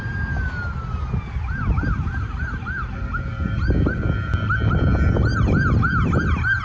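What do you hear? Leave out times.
Ambulance siren on an emergency run.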